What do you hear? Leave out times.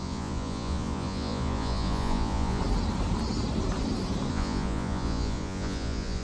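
Street traffic: cars driving past on the road, a steady low rumble of engines and tyres.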